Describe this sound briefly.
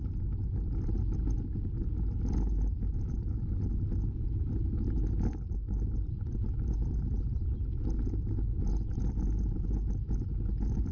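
Steady rumble of wind on the microphone and tyre noise from a bicycle rolling along a dirt and gravel trail, heard from a camera on the bike, with frequent small rattles from bumps in the path.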